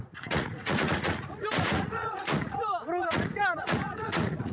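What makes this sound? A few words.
gunfire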